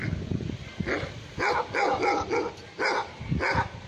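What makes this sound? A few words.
dog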